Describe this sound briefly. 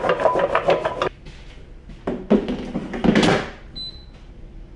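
A rapid clatter of oiled sweet potato cubes shaken in an air fryer basket.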